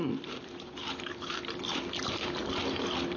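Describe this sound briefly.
Close-miked eating sounds: wet chewing and the crackle of hands picking up tacos and tortilla chips.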